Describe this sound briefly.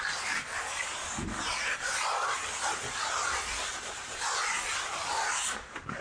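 Hand-sanding a dried oil-based primer coat on a wall with 180-grit sandpaper on a foam block.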